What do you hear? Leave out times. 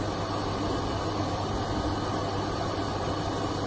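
Hotpoint WM63P washing machine taking in water.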